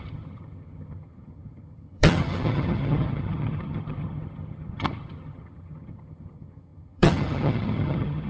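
Daytime fireworks battery (Sanseverese-style) firing: two heavy bangs about five seconds apart, each rolling away in a long echo across the valley, with smaller cracks in between.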